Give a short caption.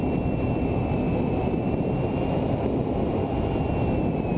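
A model airplane's motor and propeller whine at a steady pitch under heavy wind rush on the onboard camera as the plane flies low.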